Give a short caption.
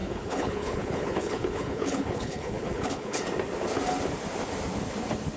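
Steam-hauled passenger train running, heard from an open carriage window, with wheels clicking over the rail joints.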